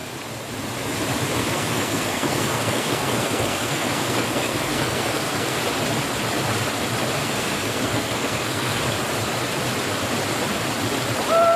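River water rushing steadily, an even hiss of flowing water. Near the end, a short call held at one pitch for under a second rises above it.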